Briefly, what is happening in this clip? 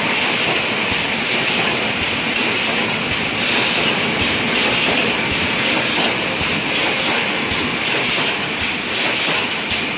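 Wire mesh welding machine for 5–12 mm construction (BRC) mesh running: a steady mechanical clatter of rapid clicks over hiss.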